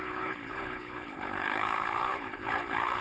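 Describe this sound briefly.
Honda CRF450X single-cylinder four-stroke dirt bike engine pulling under load, its revs climbing and falling as the throttle opens and closes.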